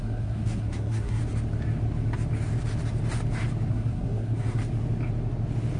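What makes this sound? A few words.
paintbrush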